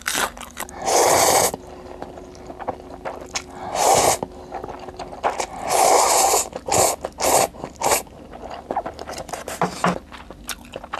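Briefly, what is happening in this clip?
Close-miked mouth sounds of eating.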